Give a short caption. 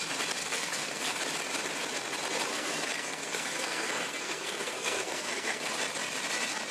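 Empty covered hopper cars of a freight grain train rolling past at speed: a steady rumble and rattle of steel wheels on the rails.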